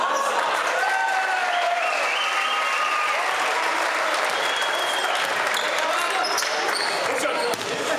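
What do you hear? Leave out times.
Basketball game sound in a large sports hall: a ball dribbling and bouncing on the hardwood court amid players' and spectators' shouting, with the hall's echo.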